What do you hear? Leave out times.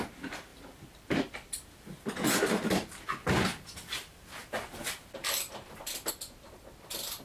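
Clicks, knocks and clatter of hand tools and metal parts being handled during motorcycle work.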